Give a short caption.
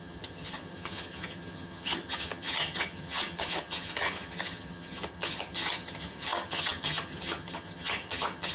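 A deck of oracle cards being shuffled by hand: a long run of quick riffling clicks.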